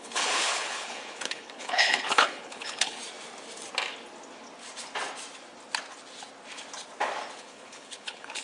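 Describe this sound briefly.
Plastic toys being handled and wiped with a cloth: cloth rubbing on plastic, with light clicks and knocks of hard plastic parts.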